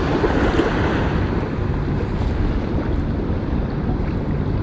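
Steady wash of sea water with wind noise on the microphone.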